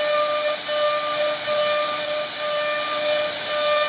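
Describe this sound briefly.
CNC router spindle whining at one steady high pitch as its bit carves relief into a wooden board, over the hiss of the cut. The loudness wavers slightly as the bit moves through the wood.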